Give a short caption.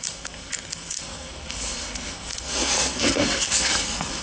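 Metal parts of a DeWalt 18V brushless drill's planetary gear assembly being worked apart by hand: irregular clicks, taps and short scrapes of small gears and rings against the gear housing, with the rustle of knit work gloves.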